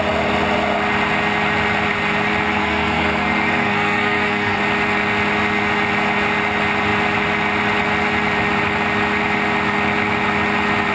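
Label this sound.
gyrocopter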